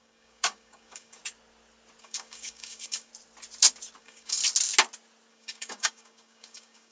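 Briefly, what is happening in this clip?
Wooden face-frame pieces being handled on a table with scattered clicks and knocks, over a faint steady hum.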